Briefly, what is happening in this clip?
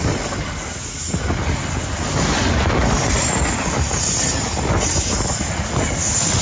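Loaded freight wagons of a KiwiRail train rolling past: a steady rumble with wheels clattering over the rail joints, and brief high-pitched wheel squeals now and then.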